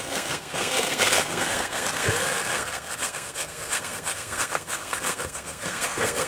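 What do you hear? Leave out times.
A rag rubbing and rustling against the rear brake caliper and piston as it is wiped clean.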